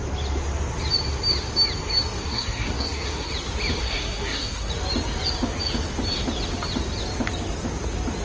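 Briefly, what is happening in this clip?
Birds chirping and calling in short falling trills, several times, over a low steady rumble.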